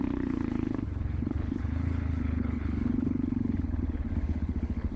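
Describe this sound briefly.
Motorcycle engine running as the bike rides off, its note swelling and easing in turns as the rider accelerates and lets off.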